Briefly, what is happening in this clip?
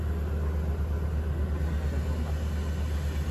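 Borehole drilling rig and its air compressor running hard.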